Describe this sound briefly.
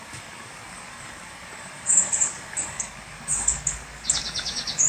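Songbirds chirping.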